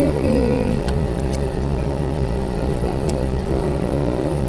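Steady low cabin rumble inside an Airbus A321 moving slowly on the ground or parked at the gate, with a constant hum over it. A few faint wavering tones come through in the first second.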